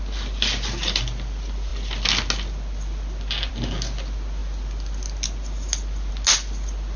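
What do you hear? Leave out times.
LEGO plastic bricks being handled and pressed together: scattered small clicks and light clatter.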